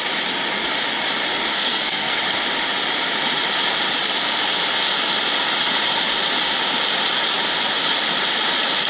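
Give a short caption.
Shallow, stony river running steadily over riffles.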